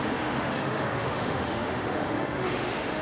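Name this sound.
diesel locomotive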